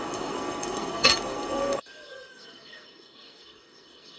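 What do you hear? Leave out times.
Birds calling: repeated low calls over a steady high chirring.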